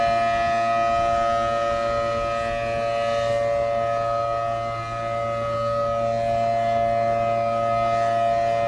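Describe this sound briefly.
Federal Signal Thunderbolt 1000AT outdoor warning siren sounding the Alert signal: a loud, steady chord of several tones with no rise or fall in pitch.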